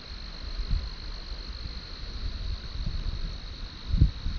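A steady insect trill, one unbroken high note, over wind buffeting the microphone in low gusts, with a stronger gust about four seconds in.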